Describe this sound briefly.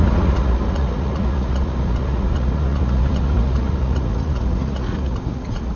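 Low road and engine rumble heard from inside a moving car.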